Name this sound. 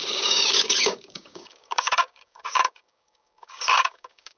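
cordless drill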